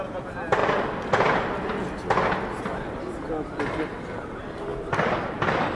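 Outdoor street sound of a pedestrian square: passers-by talking faintly over a steady background hum, cut by five short, sharp bursts of noise at irregular intervals.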